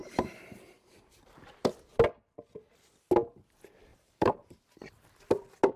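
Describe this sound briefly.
Wooden 4x6 timbers being set down and stacked into a cribbing tower: a long run of irregular, hollow wood-on-wood knocks.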